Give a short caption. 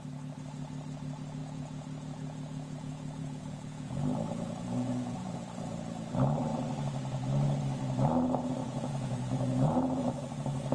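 Nissan Maxima V6 exhaust idling steadily while burning off a Seafoam cleaning treatment.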